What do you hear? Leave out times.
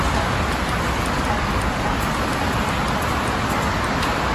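Steady city road-traffic noise.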